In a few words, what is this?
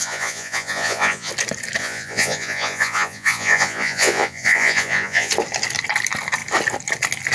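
dog eating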